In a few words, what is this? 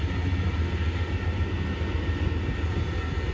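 passenger train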